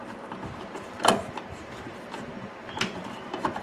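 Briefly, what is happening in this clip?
Screwdriver and screws on a microwave oven's sheet-metal cabinet: scattered sharp metallic clicks and knocks, several in quick runs, as the cabinet screws are driven and handled.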